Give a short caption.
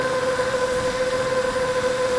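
Brushless motors and propellers of a 260-size FPV quadcopter whining steadily in flight, close to the onboard camera's microphone, the pitch wavering slightly with the throttle.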